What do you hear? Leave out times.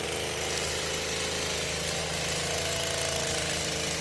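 Gas-powered string trimmer running steadily, its small engine humming while the line cuts grass.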